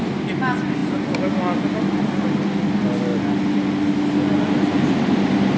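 Indistinct chatter of people's voices in a large hall, over a steady low hum.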